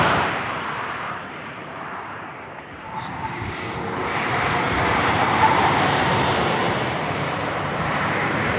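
2014 Subaru Forester XT with its turbocharged 2.0-litre flat-four passing at speed, mostly a rush of tyre and wind noise that swells and fades twice.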